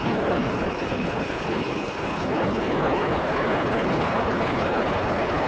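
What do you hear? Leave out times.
Steady rush of wind and electric motor and propeller noise, picked up on board a Stryker RC flying wing in flight.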